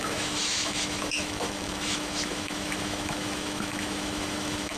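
A few scattered sharp clicks from the front-panel buttons and switching of a Keithley 2015 bench multimeter being set to AC current, the strongest near the end, over a steady low hum.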